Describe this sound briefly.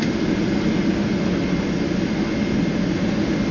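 Steady low rumble inside the cabin of a Boeing 777-300ER on the ground after landing, with a faint steady high tone above it and a few tiny ticks.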